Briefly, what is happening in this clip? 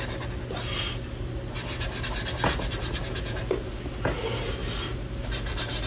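Felt-tip marker colouring quickly back and forth on a colouring-book page: faint, rapid scratchy strokes in runs, broken by short pauses.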